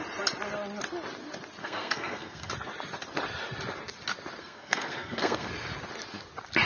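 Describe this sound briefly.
Footsteps and trekking-pole tips tapping and clicking irregularly on a dirt mountain trail, with indistinct voices murmuring at times.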